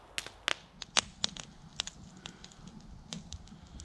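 Wood fire crackling, faint: a dozen or so sharp, irregular pops and snaps.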